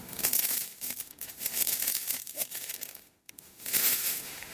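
Plastic shrink-wrap on a DVD case crinkling and tearing as it is unwrapped, in irregular bursts of rustling, with a brief break about three and a half seconds in.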